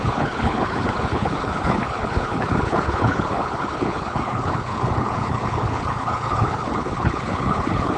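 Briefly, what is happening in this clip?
Steady road noise of a vehicle moving along a paved street, with a faint whine that wavers up and down in pitch.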